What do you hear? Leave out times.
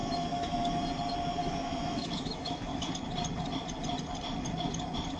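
Mr. Christmas Around the Tree toy train running around its track, heard close up from aboard: a steady motor whine with wheel rumble and scattered clicks over the track.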